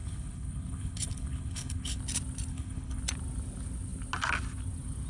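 Steady low rumble with a scattering of small, sharp clicks and taps from handling the lidded paper noodle cup and the phone. The loudest tap comes a little over four seconds in.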